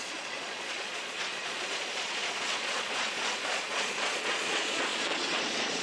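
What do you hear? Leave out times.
Cars of a mixed freight train (boxcars, covered hoppers and tank cars) rolling past, their steel wheels clicking over the rail joints in a continuous clickety-clack.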